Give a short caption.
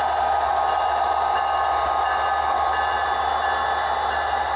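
Rapido model Amtrak F40PH train running on a model railroad.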